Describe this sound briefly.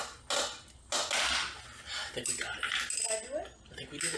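A socket ratchet on the Honda Grom's clutch centre nut clicks and clinks irregularly, over and over, as the nut is worked loose.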